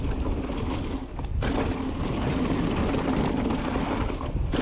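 Mountain bike riding fast on a dirt-and-gravel trail: a steady rough rumble of tyres on the ground and rattle from the bike, which gets louder and harsher twice, about one and a half seconds in and near the end.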